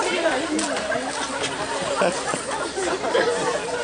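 Several voices talking over one another in indistinct chatter, with a brief sharp knock about two and a half seconds in.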